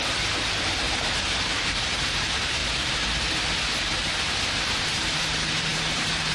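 Steady rushing of water, an even hiss with no breaks, with a faint low hum joining in the second half.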